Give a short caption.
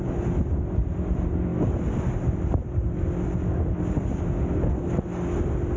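Speedboat running at speed: a steady engine drone under heavy wind buffeting on the microphone and rushing water.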